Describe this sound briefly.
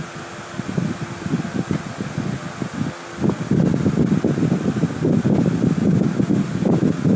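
Irregular soft, muffled taps and rustle, in the rhythm of fingers typing on a phone's touchscreen close to its microphone, over a steady background hiss.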